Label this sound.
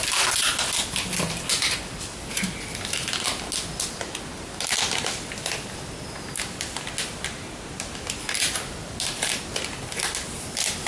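plastic bag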